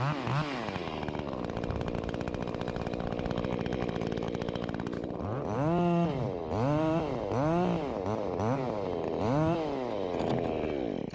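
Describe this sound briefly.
Stihl top-handle chainsaw running hard and revving up and down over and over as it cuts through a limb.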